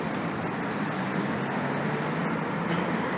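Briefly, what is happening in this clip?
Freight train cars rolling past on an elevated railroad bridge: a steady rumble and rattle of wheels on the rails.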